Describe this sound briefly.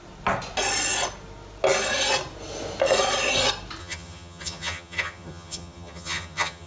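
Kitchen knife slicing boiled eggs on a wooden cutting board: a steady series of short knocks as the blade meets the board, with a few longer scraping sounds in between.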